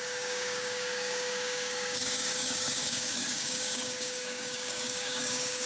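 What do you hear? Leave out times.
Stanley shop vac running with a steady whine, sucking creosote chunks and flakes out of a wood stove's pipe collar, with a rattling rush as debris goes up the hose.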